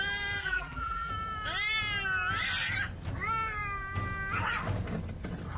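Two domestic cats caterwauling in a territorial standoff: long, drawn-out wavering yowls that rise and fall in pitch. About four and a half seconds in, the yowls break into harsh hissing and spitting bursts as the fight starts.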